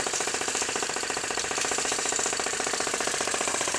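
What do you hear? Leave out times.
Handmade 15 cc vacuum (flame-licker) engine running, a fast, steady mechanical clatter.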